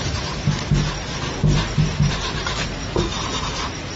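Felt-tip marker writing on paper, very faint: a few soft, irregular strokes as words are written out.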